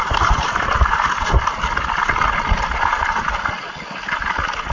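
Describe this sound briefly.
Mountain bike riding over a rough, stony trail: a constant irregular clatter of knocks and rattles from the bike, over a steady rushing hiss of tyres and air.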